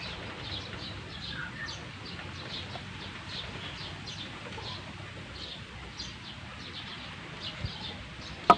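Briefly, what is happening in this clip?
A small knife carving into a wooden buttstock in a run of short scraping strokes, with chickens clucking and small birds chirping around.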